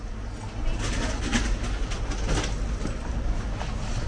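Bird calls: a few short ones about one and a half and two and a half seconds in, over a steady low hum.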